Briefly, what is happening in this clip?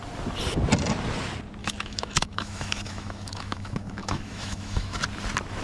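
Close handling noise from fishing tackle: a plastic bag of soft-plastic baits crinkling and rustling, with scattered clicks and taps.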